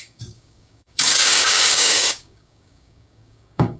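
A hot, freshly annealed wire coil is plunged into a quench bath and hisses loudly for about a second, starting suddenly and then fading. A click comes just at the start and a sharp knock near the end.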